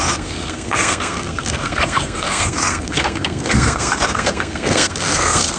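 Socket wrench on the crankshaft bolt turning a BMW M20 six-cylinder over by hand, an irregular run of clicks and scraping as the crank and new timing belt are rotated.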